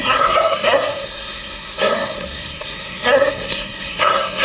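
A dog barking repeatedly, six short barks at uneven intervals, two of them close together near the end.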